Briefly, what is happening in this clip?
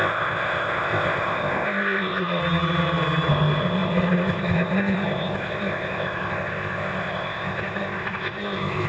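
Quadcopter drone's electric motors and propellers whining steadily, picked up by the camera mounted on the drone. The pitch shifts with throttle as it lifts off and climbs, stepping up or down a couple of times.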